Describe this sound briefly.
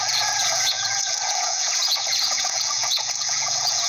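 Quail calling in a dense chorus: many short, overlapping calls with no break between them.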